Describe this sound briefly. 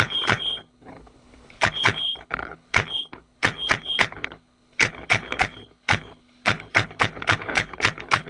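Paintball fire.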